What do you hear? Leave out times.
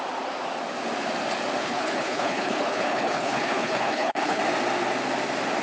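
Large diesel coach bus engine running steadily with a low hum.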